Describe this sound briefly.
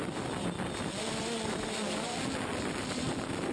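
Steady hum of a DJI Phantom quadcopter's motors and propellers, heard through the GoPro it carries, with wind rushing over the microphone.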